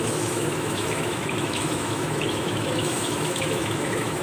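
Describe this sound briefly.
Sweet potato slices frying in hot oil in a pan, a steady sizzle.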